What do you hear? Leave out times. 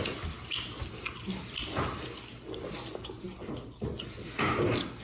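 Close-up mouth sounds of eating and chewing food, soft and irregular.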